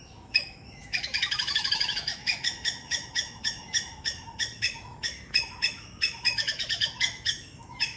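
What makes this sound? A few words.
squirrel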